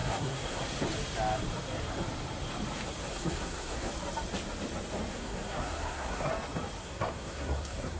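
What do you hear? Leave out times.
Steam hissing steadily from the J72 0-6-0 tank locomotive No. 69023, loudest and sharpest in the first moment and easing a little after.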